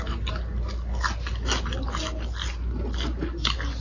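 A person chewing a french fry close to the microphone: soft, irregular crunching and wet mouth clicks, with a couple of sharper clicks.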